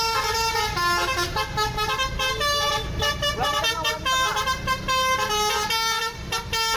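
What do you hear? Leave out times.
Multi-note 'basuri' telolet horn on a tour bus, playing a tune note after note.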